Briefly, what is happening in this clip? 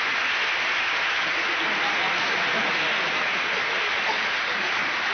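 Loud, steady applause from a theatre audience, without a break.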